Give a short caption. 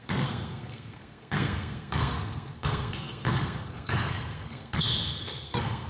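Basketball bouncing on a gym floor in an irregular dribbling rhythm, each bounce echoing around the hall, with short high sneaker squeaks from players cutting on the court.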